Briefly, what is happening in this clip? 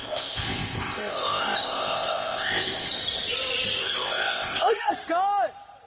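Indoor basketball game with a ball bouncing on the hardwood court and shoes squeaking sharply a few times, with spectators' voices echoing in the gym throughout.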